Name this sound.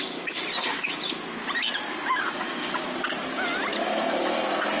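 monkey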